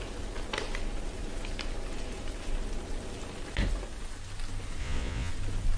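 A few soft clicks, then a single sharp knock about three and a half seconds in, followed by a low steady hum.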